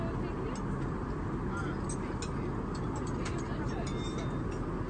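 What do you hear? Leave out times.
Steady cabin noise of an Airbus A380 in flight, an even rumble and hiss of engines and airflow.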